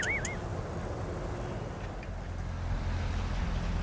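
Low, steady rumble of highway traffic that swells slightly toward the end. A brief warbling whistle is heard at the very start.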